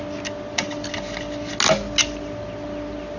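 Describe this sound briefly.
Scattered sharp clicks and knocks of a screwdriver and small parts against a sheet-metal drive enclosure and its front panel during reassembly.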